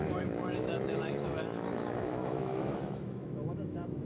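A motor vehicle's engine passing on the street, loud at first with its pitch rising slightly, then fading away about three seconds in.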